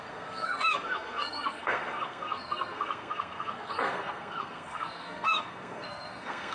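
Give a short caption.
Herring gulls calling.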